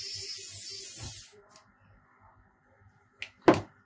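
A steady hiss that cuts off about one and a half seconds in, followed near the end by a light click and then a sharper knock.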